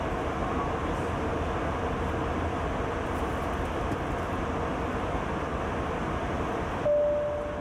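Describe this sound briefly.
Steady airliner cabin noise at cruising altitude: an even rushing hum.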